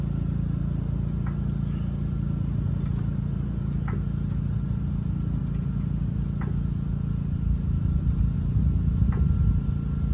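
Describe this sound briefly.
Daytona floor jack being pumped to lift a truck.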